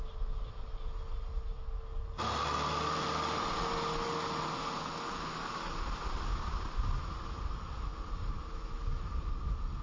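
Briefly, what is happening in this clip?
Kubota M6040SU tractor's diesel engine running steadily under load as its rear rotavator tills wet, muddy soil.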